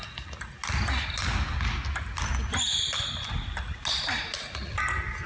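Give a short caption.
Table tennis rally.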